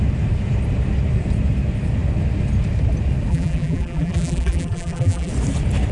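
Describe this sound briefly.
Steady low rumble of a Thalys TGV high-speed train running at speed, heard from inside the passenger car.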